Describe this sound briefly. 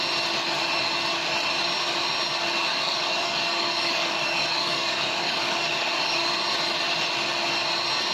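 Electric hand mixer running steadily with its beaters whipping egg whites in a glass bowl, taking them from liquid to stiff foam.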